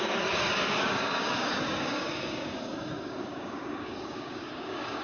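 Engines of a giant-scale radio-controlled model Avro Vulcan bomber in flight, a steady rushing jet-like noise that is loudest about half a second in and then slowly fades as the model flies away.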